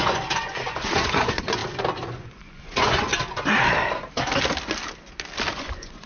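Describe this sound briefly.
Rubbish being rummaged through in a dumpster: a rustling, scraping clatter with clinks of glass, coming in three spells.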